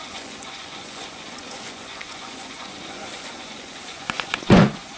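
Steady background hiss with a few small clicks, then one short loud thump near the end.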